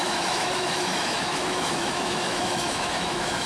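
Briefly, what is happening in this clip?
Loaded freight tank cars rolling past on steel rails, the wheels carrying a steady squeal over the rolling noise.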